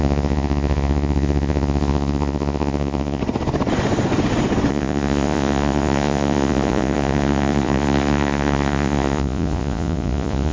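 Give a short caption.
Kamov Ka-52 attack helicopter running, its coaxial rotors and turbine engines giving a steady noise with a fast, even blade beat.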